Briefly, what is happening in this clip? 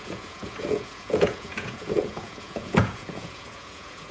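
Chicken pieces sizzling steadily as they fry in a pan, with scattered clicks and knocks from seasoning jars being handled and shaken over it.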